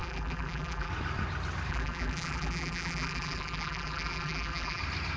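A 1983 Chevy C20's 6.2-litre V8 diesel idling steadily, still cold after a cold start.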